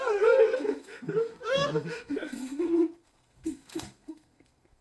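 A teenage boy laughing hard, the laughter rising and falling in pitch, for about three seconds before it stops. A brief soft noise follows about a second later.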